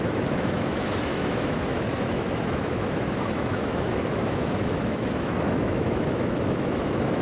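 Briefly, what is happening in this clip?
Ocean surf breaking and washing up a flat sandy beach, a steady rush of waves, with some wind on the microphone.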